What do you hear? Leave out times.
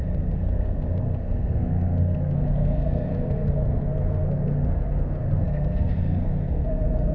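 Ambient drone soundtrack of a video artwork: a steady low rumble with several held tones layered over it, slowly swelling and easing.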